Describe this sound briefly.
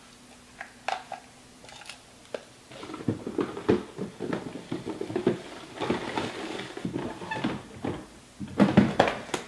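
Hands handling a cardboard trading-card hobby box.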